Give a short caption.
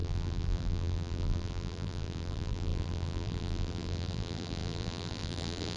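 Automatic car wash heard from inside the car: water and foam spraying onto the glass over the steady running of the wash machinery.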